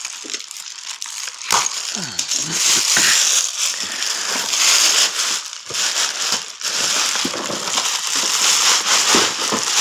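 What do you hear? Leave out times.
Plastic packaging crinkling and rustling as it is handled: a black plastic mailing bag and bubble wrap are pulled off a cardboard box.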